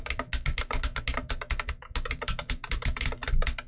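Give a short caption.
Continuous typing on an Inland MK47 mechanical keyboard with Huano Red linear switches and OEM-profile keycaps.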